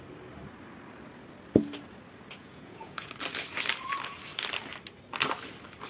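Plastic food packaging crinkling and rustling as it is handled: a wrapped packet of phyllo pastry sheets and a plastic tub of cheese. Before that, about one and a half seconds in, there is a single sharp knock with a short ring.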